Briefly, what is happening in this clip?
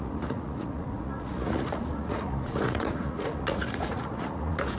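Slime worked by hand in three short takes. First, slime squeezed through a bowl of small beads makes a dense, crisp crackle of many sharp clicks.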